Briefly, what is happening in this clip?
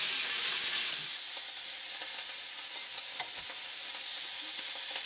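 Marinated chicken wings sizzling in hot oil in a frying pan as they are laid in to pan-fry: a steady, loud hiss.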